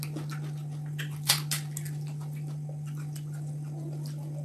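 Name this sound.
food crunching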